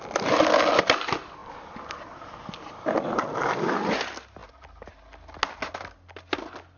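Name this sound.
skateboard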